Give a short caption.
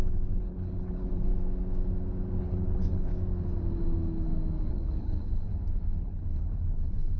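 Car engine and road rumble heard from inside the cabin while driving slowly.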